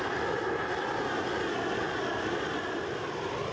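Torch flame burning with a steady rushing noise as it heats a heat-shrink pipe sleeve to shrink it onto the pipe.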